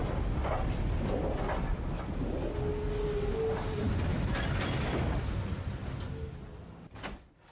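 Passenger train moving along the track: a steady low rumble with clanks from the wheels and a brief squeal in the middle, fading out near the end. It is followed by one sharp knock.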